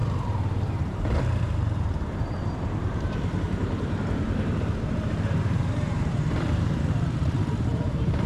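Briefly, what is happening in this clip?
Motorcycle engine running steadily while riding, a constant low rumble mixed with road noise.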